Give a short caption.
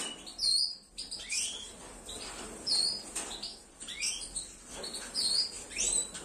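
Caged European goldfinches and canaries giving many short, high chirping call notes, with wings fluttering and light clicks and knocks as they move about the wire cages.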